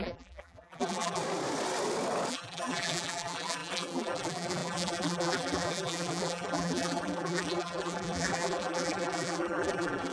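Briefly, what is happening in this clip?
Skateboard wheels rolling over paving slabs close to the microphone.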